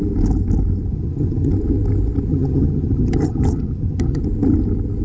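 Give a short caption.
Steady low rumble of wind and road noise on a moving bicycle.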